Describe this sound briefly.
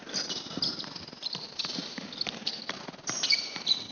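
A basketball being dribbled on a hardwood court floor, with short high squeaks from players' sneakers on the wood as they cut and shuffle.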